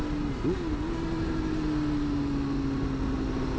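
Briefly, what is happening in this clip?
Suzuki GSX-R600 K4's inline-four engine running under way, heard from the rider's seat over wind noise. Its note falls slowly as the bike slows.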